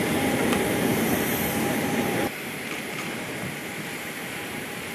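Steady drone of a parked Boeing 737-8ZY's turbines, with a thin steady whine over it. The level drops abruptly about halfway through.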